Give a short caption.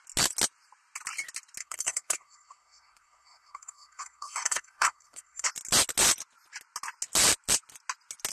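Metal bar clamps being loosened and lifted off a glued wooden frame.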